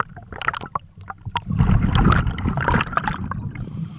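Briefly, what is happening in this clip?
Scuba diver breathing through a regulator underwater.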